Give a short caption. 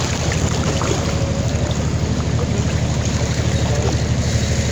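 Water churning and splashing in a crowded trout raceway at the suction hose of a Pescamotion 50 fish pump, over a steady low machine hum.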